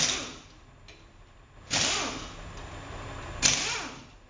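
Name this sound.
air wrench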